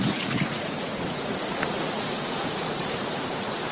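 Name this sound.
surf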